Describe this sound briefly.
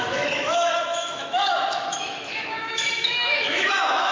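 Basketball game sounds in a gym: the ball bouncing on the court and sneakers squeaking in short bursts on the floor, with shouts from players and onlookers echoing in the hall.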